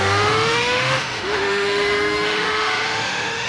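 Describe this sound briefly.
Jet roar of a Boeing 777 freighter's two GE90 engines at takeoff thrust.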